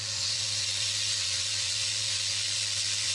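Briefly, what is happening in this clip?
Electric motor of an oil friction test stand running steadily with a hum and a hiss over it, while the test roller is cleaned of scuff marks left by the previous test.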